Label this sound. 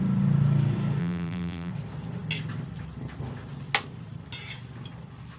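spatula and pan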